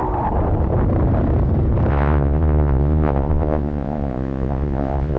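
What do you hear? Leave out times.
Wind buffeting the camera microphone over the rumble and rattle of a bike rolling fast down a rough, leaf-covered forest trail.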